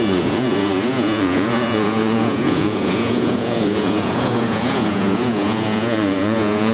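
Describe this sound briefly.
Several sidecar motocross outfits racing on a dirt track, their engines revving hard, the pitch rising and falling again and again as they accelerate and back off through the turns and over the jumps.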